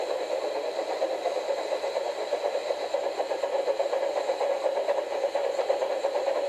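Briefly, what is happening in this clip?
Model railway locomotive's small electric motor whirring steadily as it runs a train along the track, with a fast flutter of wheels and gears.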